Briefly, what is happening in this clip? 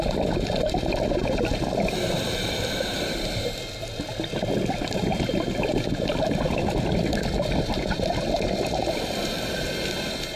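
Scuba regulator breathing underwater.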